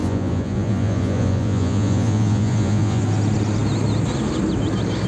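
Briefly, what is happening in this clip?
Large fuel tanker truck on a road, its diesel engine running with a steady low hum over road noise.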